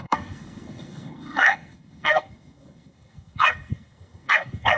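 A dog barking: five short, single barks at uneven intervals.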